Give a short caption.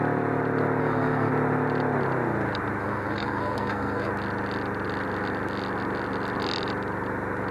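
Subaru WRX's flat-four engine and tyre-on-road noise heard from inside the cabin while driving.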